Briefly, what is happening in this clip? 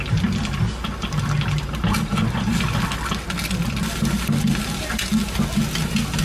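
An egg frying in a small oiled pan on a gas stove while wooden chopsticks beat and scramble it: a steady sizzle with many small taps and scrapes against the pan.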